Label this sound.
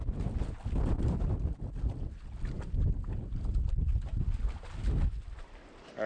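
dog splashing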